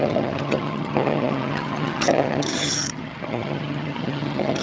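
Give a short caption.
Fishing tackle handled on a boat: mechanical clicking and scattered knocks over a steady rushing noise.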